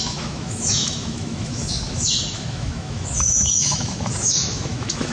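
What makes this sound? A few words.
bird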